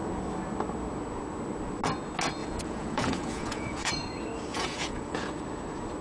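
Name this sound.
clock dial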